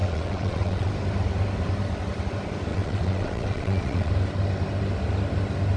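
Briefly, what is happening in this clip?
A steady low mechanical hum, like a motor or engine running at constant speed, unchanging throughout.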